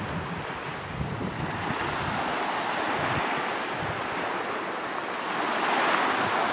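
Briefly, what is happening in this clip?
Small waves breaking and washing up a sandy beach.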